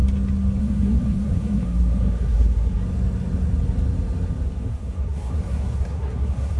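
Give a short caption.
Cabin noise inside a Bombardier CRJ-700 regional jet: a steady low rumble from its rear-mounted GE CF34 turbofans at ground idle.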